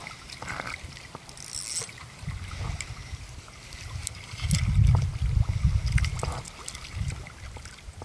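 Water lapping and sloshing close by, with uneven low rumbling, loudest a little past halfway, and scattered small sharp clicks and taps.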